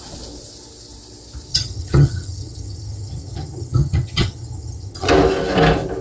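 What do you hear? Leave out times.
Food sizzling in a frying pan, with utensils stirring, scraping and clattering against the pan.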